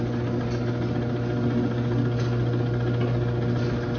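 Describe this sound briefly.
Chamberlain D2101 half-horsepower chain-drive garage door opener running with a steady hum as it lowers the door during its down-travel limit test.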